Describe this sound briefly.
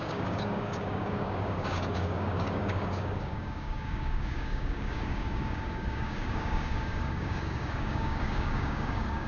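Large crawler bulldozer's diesel engine running steadily under load, with a low hum and a few sharp clicks.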